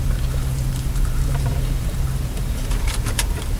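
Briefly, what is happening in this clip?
Paper sandwich wrapper being handled, rustling and crinkling with scattered sharp crackles.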